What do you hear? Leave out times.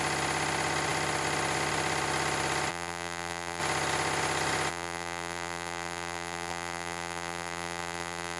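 Candy front-loading washing machine running steadily on its drain-and-spin cycle: a constant motor hum with a steady whine above it, holding the same speed and level throughout.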